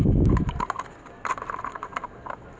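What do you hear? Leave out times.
Scattered light plastic clicks and taps of a plastic diffuser dome being handled and pressed onto an LED bulb body.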